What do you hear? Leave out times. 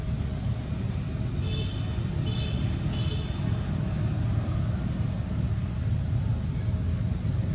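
Steady outdoor background rumble like road traffic.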